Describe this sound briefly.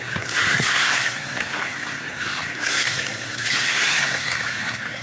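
Shallow stream water running steadily, with bouts of splashing and pouring as water is scooped and thrown over a motorbike by hand and bucket.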